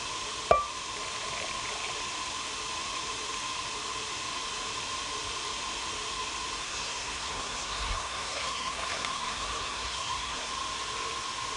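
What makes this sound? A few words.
glass jars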